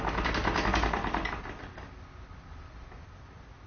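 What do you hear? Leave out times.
Ratchet on a bow-tillering tree being worked in rapid clicks to pull the bowstring of a heavy horn-and-sinew bow further down.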